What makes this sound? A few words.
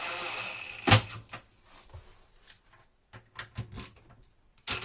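drill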